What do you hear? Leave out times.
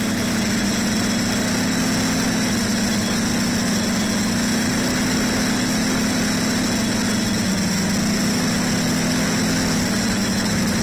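TBS Discovery quadcopter's electric motors and propellers buzzing loudly in flight, the hum wavering up and down in pitch as the throttle changes, with a steady high whine above it.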